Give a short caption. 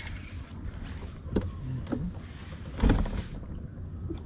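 Baitcasting reel cranked in short spells while a hooked bass pulls against the bent rod, over a steady low hum. A few sharp knocks.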